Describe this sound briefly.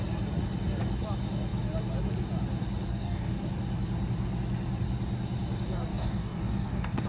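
A steady, low engine drone, an engine running at idle, with crew voices talking in the background and a few light knocks.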